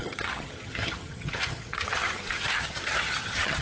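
Footsteps of a person walking, a steady run of soft steps about two a second.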